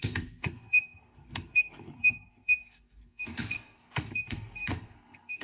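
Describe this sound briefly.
Circuit breaker finder's handheld receiver beeping as it is passed over the breakers in a panel.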